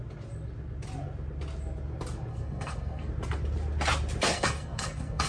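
Footsteps approaching: a run of short knocks that grows louder from about one and a half seconds in, over a steady low rumble.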